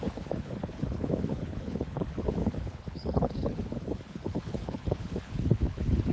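Wind buffeting the microphone, an uneven low rumble, over small waves washing onto a sandy shore.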